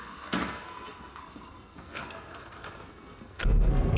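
A few light knocks and clicks in a quiet room, then, shortly before the end, a sudden switch to the loud, steady low rumble of a car cabin while driving.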